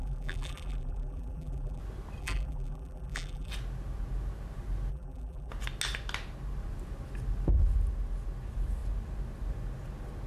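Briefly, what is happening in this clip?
Spoons and ceramic dishes clinking and scraping as seasonings are spooned over raw pork pieces in a ceramic bowl.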